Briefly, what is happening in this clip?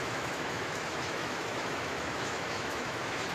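Steady, rain-like patter of water dripping through the timber formwork under a concrete slab that has been wetted from above.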